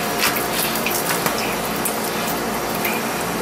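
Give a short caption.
Metal spoon scraping raw tuna meat off the bones of a tuna collar.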